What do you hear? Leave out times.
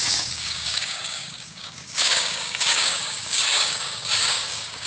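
A hand broom sweeping dry leaves and dirt.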